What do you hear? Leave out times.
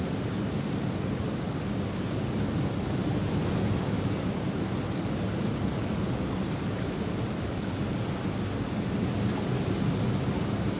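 Steady rain falling on the surface of a swimming pool and the surrounding foliage, an even hiss without breaks.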